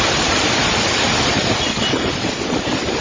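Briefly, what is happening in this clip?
Muddy floodwater cascading down a hillside in a loud, steady rush, with wind buffeting the microphone.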